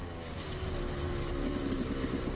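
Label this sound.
dirt bike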